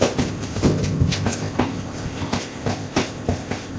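Passenger train wheels clicking over rail joints as the express coach rolls slowly alongside a station platform, a steady rumble broken by sharp clacks about two or three a second, heard from the coach's open door or window.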